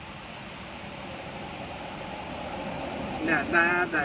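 Steady background rush of road traffic that slowly grows louder, as of a vehicle approaching; a man starts speaking near the end.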